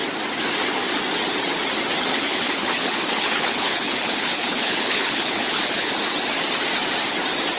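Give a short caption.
Steady rushing of a broad curtain of water falling from a bridge into a canal and splashing onto the water below.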